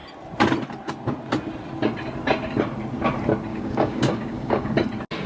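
Mountain coaster cart rolling down its steel rail track, its wheels rattling and clacking again and again over a steady low rumble.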